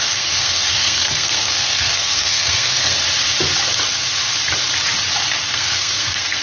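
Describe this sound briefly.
Shredded cabbage, carrot and peas sizzling in hot oil in a non-stick wok while being stir-fried with a spatula. A steady sizzle.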